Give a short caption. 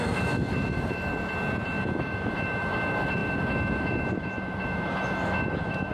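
Railway level-crossing bells ringing steadily while a suburban electric train rumbles past the crossing.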